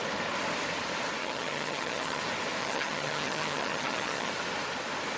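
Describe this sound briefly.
Small forest stream splashing over rocks in low cascades into a pool: a steady rush of running water.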